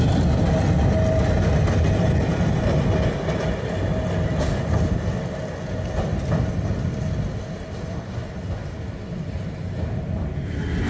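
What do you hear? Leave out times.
ATM Class 1500 tram running on its rails, with wheels rattling over the track and a steady whine over the rumble.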